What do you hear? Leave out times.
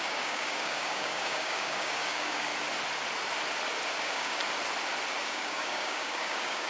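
River rapids rushing over rocks: a steady, even rush of water.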